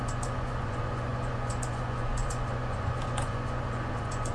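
A few computer mouse clicks, mostly quick double ticks, over a steady electrical hum, with one brief thump a little past halfway.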